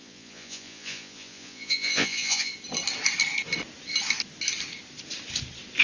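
Painting supplies being handled: a run of light clinks and knocks of small hard objects, starting about one and a half seconds in, with a short ringing chink at the first one.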